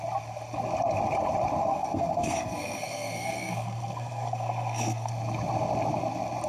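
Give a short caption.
Underwater sound of a scuba diver's regulator breathing.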